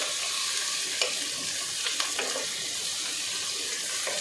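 Sliced onions sizzling steadily in hot ghee with whole spices in a nonstick pan, being softened until translucent. A wooden spatula stirs them, giving a few light scrapes and taps.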